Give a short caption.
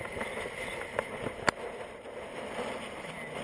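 Wind rushing on the microphone, rising and falling in gusts.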